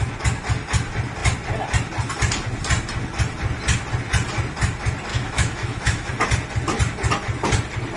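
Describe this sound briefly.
Sawmill engine idling with a steady, rapid, even beat, with a few sharp knocks now and then.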